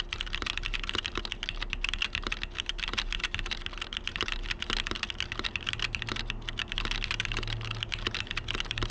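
Typing on an XD84 75% mechanical keyboard in a top-mount aluminium case: a fast, continuous stream of key clicks and bottom-outs, with a brief pause at the very start.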